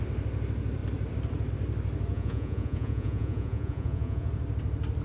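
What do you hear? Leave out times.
Takeuchi TL140 compact track loader's diesel engine running steadily as the machine drives and dumps a bucket of wood chips.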